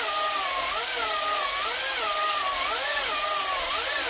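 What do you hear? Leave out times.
Drill-driven ball hone spinning in a cast-iron Miata engine cylinder, with abrasive hiss over the whine.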